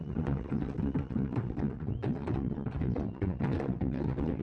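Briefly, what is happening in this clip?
Hooves of several miniature horses and a foal clattering on a wooden ramp as they walk up it: a dense, continuous patter of many overlapping hoof strikes on wooden boards.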